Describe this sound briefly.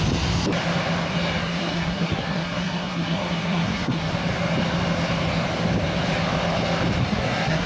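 Jet aircraft engines running loud and steady.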